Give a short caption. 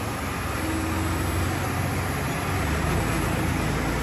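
Weiler E110 lathe running with a steady low mechanical hum.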